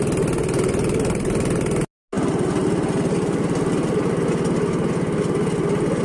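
Small engine of a motorized rail trolley running steadily with a fast even pulse. It cuts out for a moment about two seconds in, then carries on.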